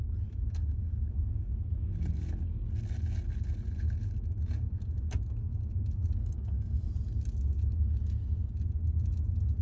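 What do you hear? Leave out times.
Steady low rumble of a car driving on a gravel road, heard inside the cabin, with scattered small clicks and rattles throughout.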